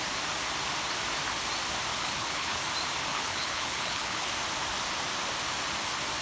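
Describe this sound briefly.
Garden waterfall, a wide curtain of water falling over a rock ledge into a pond: a steady, even rush of splashing water.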